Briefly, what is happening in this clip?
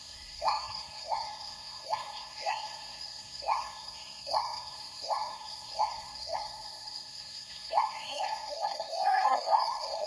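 White-handed gibbons calling.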